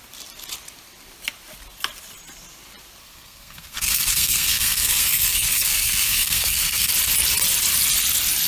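Bacon sizzling in a cast-iron pan over a campfire, starting suddenly about three and a half seconds in after a few faint clicks; one sharp pop near the end.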